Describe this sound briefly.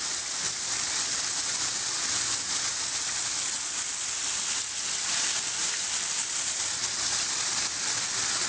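Artificial rock waterfall pouring and splashing into a swimming pool: a loud, steady rushing hiss.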